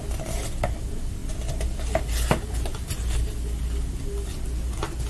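Paper crackling and rustling as a folded paper checklist leaflet is unfolded and handled: a run of short crackles in the first three seconds and one more near the end.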